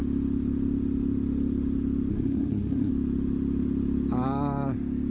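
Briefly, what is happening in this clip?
Triumph Thruxton's parallel-twin engine running steadily while cruising on city streets.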